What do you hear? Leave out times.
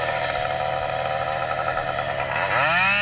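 Chainsaw revving up and down over and over.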